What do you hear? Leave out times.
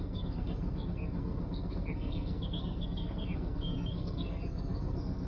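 A narrowboat's engine running steadily at an even, rapid low beat as the boat moves along.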